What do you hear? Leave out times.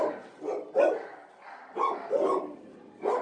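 Dog barking and yipping in quick, repeated runs.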